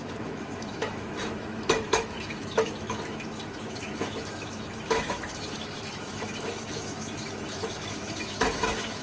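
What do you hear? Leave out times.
Whole spices sizzling steadily in hot oil in a stainless steel pot, the frying for a curry base.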